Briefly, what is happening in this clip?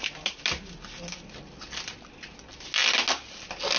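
Bubble wrap and plastic wrapping crinkling and rustling as hands pick at and peel tape off a wrapped cardboard box, in irregular bursts with a few louder tearing rips.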